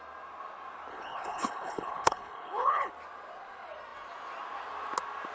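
Cricket stadium crowd noise, slowly building. A sharp crack of bat on ball comes about two seconds in, followed at once by a short shout. A second, lighter sharp knock near the end fits a direct-hit throw striking the stumps.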